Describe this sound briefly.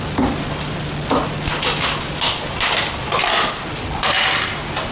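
Kitchen handling sounds: a dozen or so short clicks, knocks and brief plastic rustles as containers and utensils are picked up, opened and set down on a counter.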